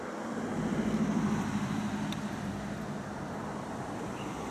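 City road traffic, with one vehicle's engine hum swelling as it passes close about a second in, then fading back into the steady traffic noise.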